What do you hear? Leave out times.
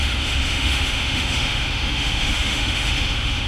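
BMW motorcycle engine running at road speed under a steady rush of wind on the bike-mounted camera's microphone.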